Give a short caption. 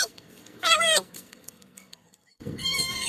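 Young children shrieking with excitement while running a race.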